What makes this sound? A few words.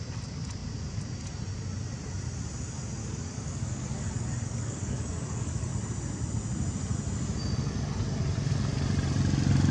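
vehicle engine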